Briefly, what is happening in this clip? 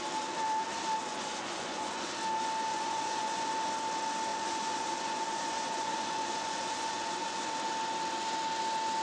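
Volcanic steam vent (fumarole) at Kamojang crater jetting pressurised steam with a loud, steady rushing hiss that sounds like a train.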